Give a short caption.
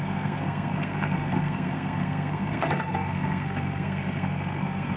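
JCB backhoe loader's diesel engine running steadily under load while the backhoe digs mud, with several short knocks from the bucket and arm.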